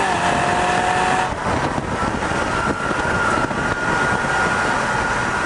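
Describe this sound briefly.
Track car's engine under hard acceleration, its pitch climbing steadily through the revs several times and dropping back at each gear change.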